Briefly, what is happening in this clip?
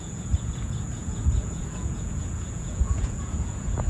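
Evening insects trilling steadily in a high continuous buzz.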